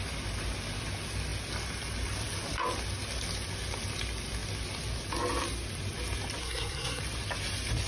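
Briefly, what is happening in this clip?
Pork rib pieces sizzling steadily in a non-stick pan while being stirred and turned with a spoon.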